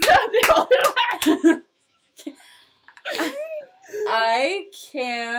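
Women laughing hard in short choppy bursts for almost two seconds. After a brief pause come three or four drawn-out vocal sounds whose pitch swoops up and down, exaggerated exclamations without clear words.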